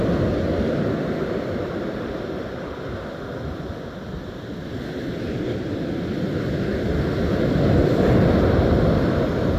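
Low rush of wind buffeting the microphone mixed with breaking surf, swelling about half a second in and again, loudest, near the end.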